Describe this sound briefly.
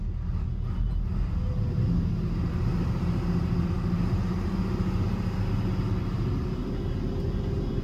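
A moving bus's engine and road noise: a steady low drone with no break, holding at a cruising pace.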